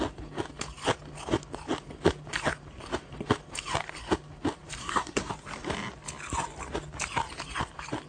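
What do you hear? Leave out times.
Close-up crunching and chewing of mouthfuls of shaved and crushed ice, with a metal spoon digging into the ice.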